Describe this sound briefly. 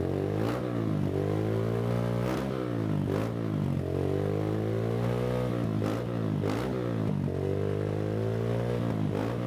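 Kawasaki KLX 150 BF's single-cylinder four-stroke engine breathing through a Pro Speed TX Series aftermarket exhaust, revved in repeated throttle blips.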